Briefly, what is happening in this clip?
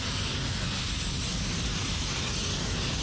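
Automotive paint spray gun hissing in bursts as its trigger is pulled, over the steady low rumble of the paint booth's fans.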